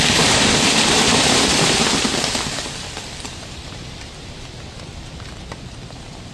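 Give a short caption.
Ice-coated tree limbs cracking sharply a few times.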